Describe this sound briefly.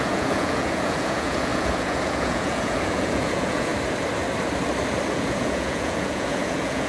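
Fast, shallow river rushing over stones and small rapids: a steady, even rush of water.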